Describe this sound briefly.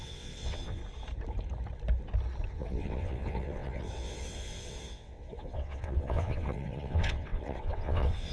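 Water sloshing and gurgling around the microphone.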